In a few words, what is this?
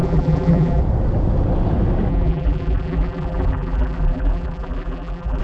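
car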